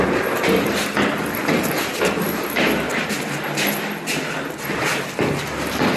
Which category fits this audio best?
Sound effects > Human sounds and actions